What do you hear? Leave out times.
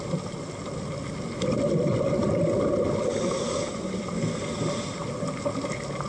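A scuba diver's regulator heard underwater.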